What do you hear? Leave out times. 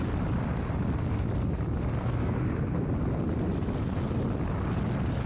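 Motorcycle engine running on the move, its pitch rising and falling with the throttle through the bends, under steady wind rush on the microphone.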